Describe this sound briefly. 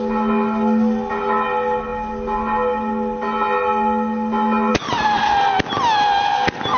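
Church bells pealing, their strikes overlapping in a steady ringing.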